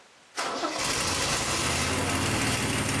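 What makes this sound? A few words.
car engine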